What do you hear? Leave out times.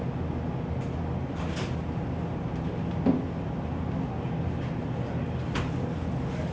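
Steady low machinery hum aboard ship, with a few scattered knocks and clicks.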